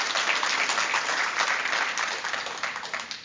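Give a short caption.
Audience applauding.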